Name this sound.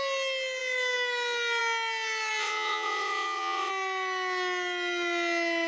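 siren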